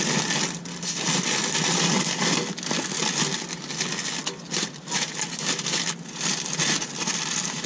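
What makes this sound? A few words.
shop towel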